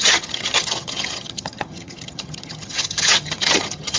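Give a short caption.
Trading card pack wrappers being torn open and crumpled.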